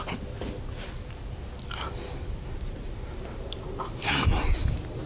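Mastiff playing with a ring tug toy, with scattered short clicks and knocks of mouthing and grabbing at it. About four seconds in comes a louder scuffle with low thumps as it lunges for the toy.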